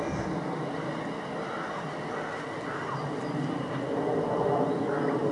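Class 350 Desiro electric multiple unit running along the track, a steady rumble and hum from its traction equipment and wheels.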